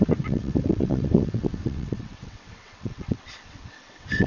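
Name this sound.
wind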